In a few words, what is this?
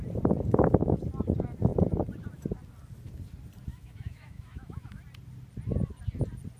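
voices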